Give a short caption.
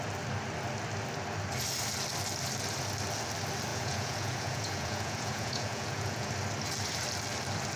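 Bottle gourd kofta fritters deep-frying in hot oil in a kadhai: a steady sizzle of bubbling oil.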